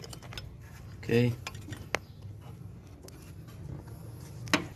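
A few sharp metallic clicks from a wrench working on the mounting bolts of a Mitsubishi 4D56 diesel's injection pump as they are loosened.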